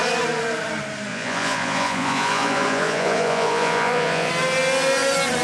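Several racing go-kart engines, dual-reed two-strokes and a Wankel rotary, running hard together. Their pitches overlap and glide up and down, climbing for a second or so before dropping off near the end.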